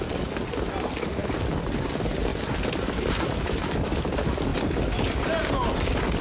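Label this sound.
racehorses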